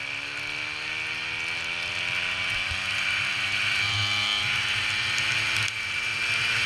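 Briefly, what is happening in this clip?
Racing VéloSolex's small two-stroke engine running at speed.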